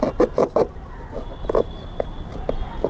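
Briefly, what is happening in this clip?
Knife cutting and piercing the top of an empty paperboard juice carton.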